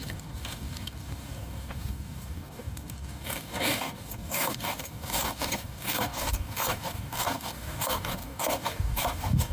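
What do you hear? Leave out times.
Kitchen knife chopping garlic on a wooden chopping board.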